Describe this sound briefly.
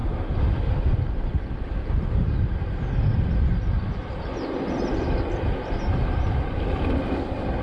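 Wind buffeting the microphone over the hum of mountain bike tyres rolling on a tarmac road.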